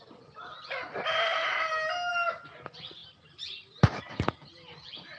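A rooster crowing once, a single call of about a second and a half. About two seconds later come two sharp knocks.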